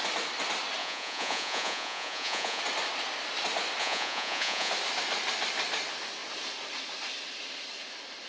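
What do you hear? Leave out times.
Container freight train of sixteen wagons rolling past, its wheels clattering over the rail joints in a dense, steady rattle.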